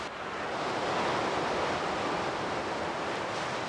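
Sea surf washing onto the shore: a steady rush of waves that swells a little under a second in.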